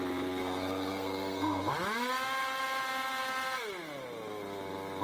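Two-stroke chainsaw engine idling, then revved up about two seconds in, held at high speed, let back down to idle, and revved again near the end. Fitted with a new spark plug, it takes the throttle without stalling.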